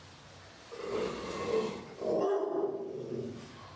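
Old Rottweiler growling twice, each growl long and low, in reaction to a picture hanging on the wall.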